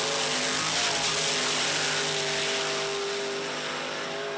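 Two drag cars launching at full throttle and pulling away down the strip, one of them a nitrous big-block Chevy II Nova. The engine note climbs as they launch, steps up about a second in, then holds high and steady.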